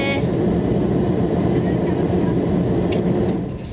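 Loud, steady vehicle noise from outside a parked car, heavy in the low end and loud enough to drown out speech, dying away in the last half second.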